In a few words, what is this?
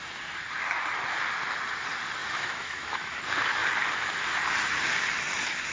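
skis on snow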